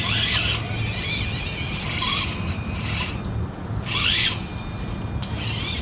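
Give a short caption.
Micro-scale RC crawlers' small electric motors and gears whining in short bursts, the pitch rising and falling with the throttle, over a steady low hum.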